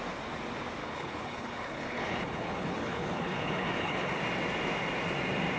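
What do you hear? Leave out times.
Passenger multiple-unit trains moving slowly through the station platforms, in several short shots, with long, steady, high-pitched squeals.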